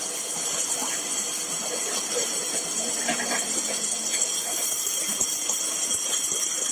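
Vibratory finishing bowl churning steel motorcycle sprockets through dry wood-chip media: a steady rustling hiss with faint scattered clinks.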